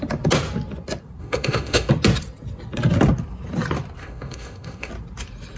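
Irregular plastic clicks and snaps as the window switch panel is pried out of a door trim panel with a plastic trim tool, the clips releasing. The sharpest snap comes about two seconds in.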